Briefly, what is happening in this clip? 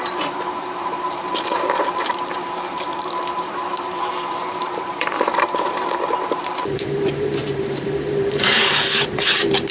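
Craft knife cutting through a foam wing, a run of scratchy crackles and clicks.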